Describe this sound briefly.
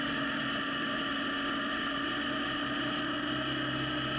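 Honda CB750 motorcycle engine running at a steady cruise, its pitch easing down slightly and rising again, over an even rush of road noise.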